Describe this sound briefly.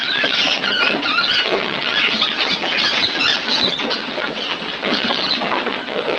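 Farmed mink squealing and chattering in high, wavering calls, with the rattle of wire-mesh cages being handled.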